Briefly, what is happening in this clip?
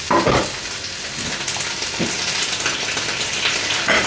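Food frying in a pan, a steady sizzle with scattered knocks and clatter of the pan and utensils.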